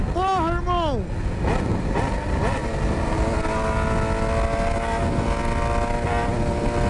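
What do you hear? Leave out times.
BMW S1000 sport bike's inline-four engine running at road speed.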